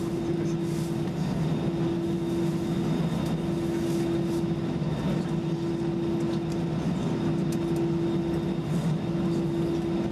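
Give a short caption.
Airbus A320 cabin noise on the ground: a steady rumble of the idling engines and cabin air.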